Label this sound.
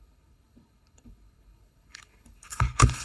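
stamping block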